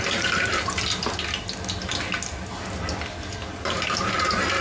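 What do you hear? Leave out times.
Mustard seeds sizzling and spluttering in hot oil in an aluminium pot, stirred with a spoon.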